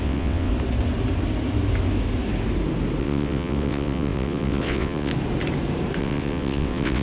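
Steady low rumble of indoor background noise, with a few faint clicks about four and a half seconds in and again near the end.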